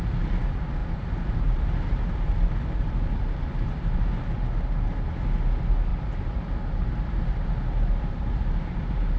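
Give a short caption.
Jeep Wrangler driving with the windows down, heard from inside the cabin: steady low wind buffeting mixed with road noise.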